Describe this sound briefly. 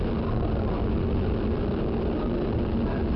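Staten Island Railway electric train running at speed, heard from inside the car: a steady, loud rumble of wheels on rail and running gear.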